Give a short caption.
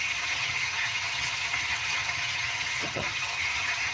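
Salmon steaks sizzling in a little hot oil in a wok.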